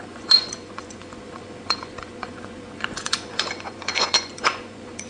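Steel thrust ball bearing rings and a spacer ring clinking lightly against each other as they are handled. One sharper clink comes just under half a second in, then a scatter of lighter clinks follows later on.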